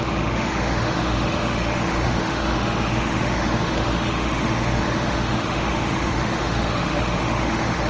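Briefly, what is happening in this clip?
Steady electrical hum and hiss, with several low, even tones underneath.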